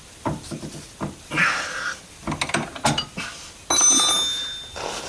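An open-ended spanner working on a car's steering track-rod end, giving a run of small metal clicks and knocks. About three and a half seconds in comes one sharper metallic clank that rings briefly.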